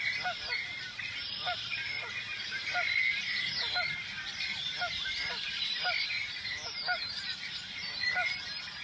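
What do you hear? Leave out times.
Marsh chorus of red-winged blackbirds calling and singing in the cattails, many overlapping high calls.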